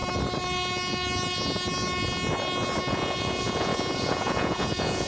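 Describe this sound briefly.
A WAP-4 electric locomotive's horn sounds three long blasts on a single steady note.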